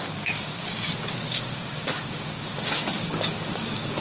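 Near quiet, with a few faint, sharp clicks and taps, the clearest about half a second in.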